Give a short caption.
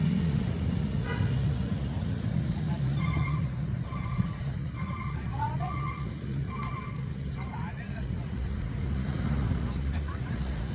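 Open-air ambience of a football match: distant players' shouts over a steady low rumble.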